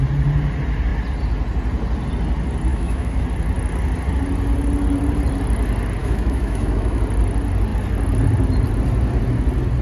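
Steady low engine rumble, with a faint hum that shifts in pitch a few times.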